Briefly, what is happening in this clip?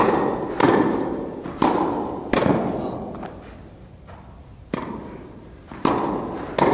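Tennis balls hit back and forth in a volley drill.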